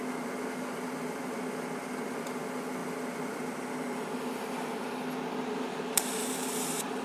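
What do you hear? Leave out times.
TIG welding arc from an Everlast PowerTIG 250EX, set at about 150 amps with pure argon shielding, running continuously on steel with a steady, even hum.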